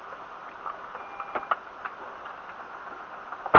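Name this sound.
thump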